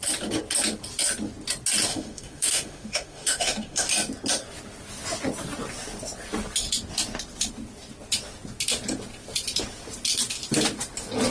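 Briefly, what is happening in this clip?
Spanners and bolts clicking and clattering against the metal clamp fittings of a transmission-line conductor marking light as its nuts are tightened.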